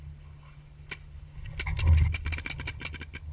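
Paintball markers firing: a single pop about half a second in, then a rapid string of shots, several a second, for a couple of seconds. Under it, a low rumble of wind and handling on the marker-mounted camera, with a thump about one and a half seconds in.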